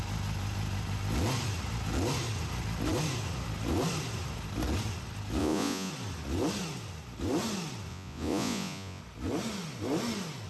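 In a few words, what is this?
motorcycle engine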